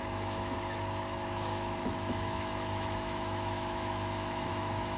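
Steady hum of a running motor, like a kitchen fan, holding a few fixed tones. A few faint knocks from a silicone spatula stirring carrot pieces in syrup in a pan, one at the very start and a couple about two seconds in.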